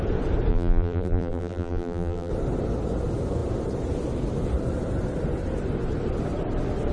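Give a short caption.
Snowstorm wind.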